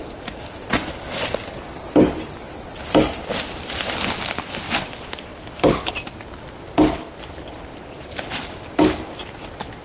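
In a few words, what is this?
chopping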